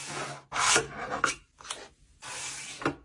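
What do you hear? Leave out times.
Hands placing pens, markers and sticky notes into wooden desk drawers: a string of sharp clicks and knocks of plastic on wood, with rubbing and sliding swishes between them.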